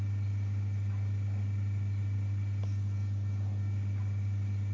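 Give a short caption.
Steady low electrical hum with a fainter overtone and a few thin, high steady tones above it, unchanging throughout.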